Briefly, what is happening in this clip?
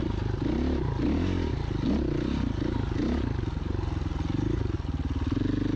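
Husqvarna FE 501 enduro motorcycle's single-cylinder four-stroke engine running as it is ridden, its pitch rising and falling constantly as the throttle opens and closes.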